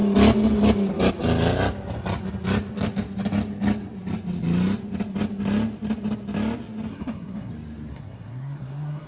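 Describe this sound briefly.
Several modified cars' engines revving, the pitch repeatedly rising and falling, over a steady low idle.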